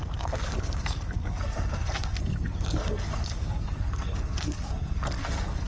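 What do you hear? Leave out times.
A canoe being paddled.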